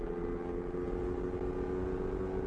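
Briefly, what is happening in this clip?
Motorcycle engine running under steady acceleration at highway speed.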